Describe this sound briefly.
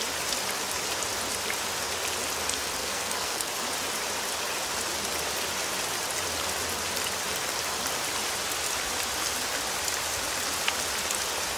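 Steady rain falling, an even hiss sprinkled with small drop ticks.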